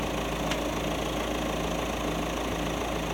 Sound effects > Vehicles
bluehdi rev hold
2022 Peugeot 1.5 BlueHDI diesel engine idles and holds varying RPMs up to 4,000, then the throttle is dropped. Recorded with my phone.